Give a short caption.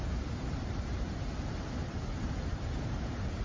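Floodwater rushing. First a swollen river churns under a bridge.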